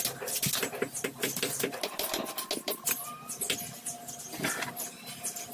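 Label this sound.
handling clicks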